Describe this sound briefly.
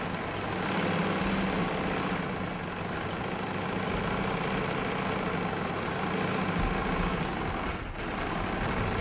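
Consew industrial sewing machine running steadily, stitching through binding on a clear vinyl window panel.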